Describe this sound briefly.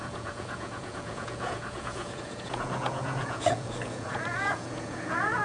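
Boxer dog panting steadily.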